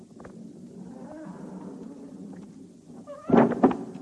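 Heavy wooden door being pushed open, its hinges giving a low, drawn-out creak that swells for about three seconds, followed near the end by a couple of loud, sharp knocks.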